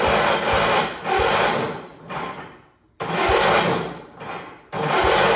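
Electric starter cranking the 1978 John Deere 316's Onan twin-cylinder engine in several bursts of about a second each, turning it over in even pulses without it catching. The owner blames the starter and thinks it needs to be torn down and rebuilt.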